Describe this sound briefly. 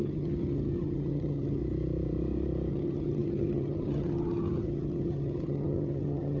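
Sport quad's single-cylinder four-stroke engine running steadily under way.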